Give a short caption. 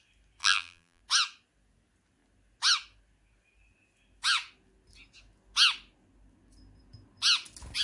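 House sparrow chirping: about a dozen short, sharp chirps at irregular intervals, some in quick pairs.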